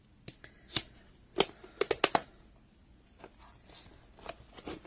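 Light plastic clicks and knocks as a Crayola air dry clay tub and its lid are handled and put away, with a quick run of four snaps about two seconds in.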